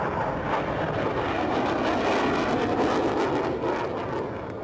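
General Dynamics F-111's twin afterburning turbofans roaring on afterburner during a fuel dump-and-burn as the jet makes a low pass. The roar swells to its loudest about halfway through, then begins to fade.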